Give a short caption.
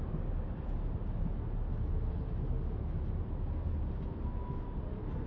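Steady low rumble of a moving vehicle, with faint steady tones above it.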